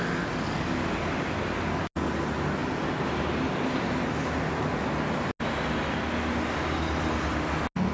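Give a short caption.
Steady motor-vehicle and road noise with a low engine hum, broken by four very brief silent gaps.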